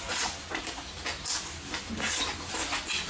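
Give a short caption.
Close-miked chewing of a mouthful of cooked leafy greens, a string of irregular short crunches and mouth clicks.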